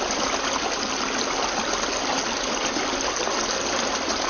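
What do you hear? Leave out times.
A small rocky stream flowing and trickling over stones in a low cascade: a steady rush of running water with little bass.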